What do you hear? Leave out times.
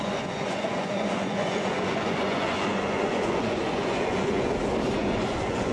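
Container freight train's flat wagons passing close by, a loud, steady rumble and clatter of wheels and bogies on the rails with a steady low hum underneath.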